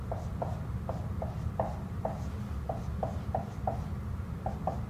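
Dry-erase marker squeaking across a whiteboard while writing an equation: about fifteen short squeaky strokes at an uneven pace.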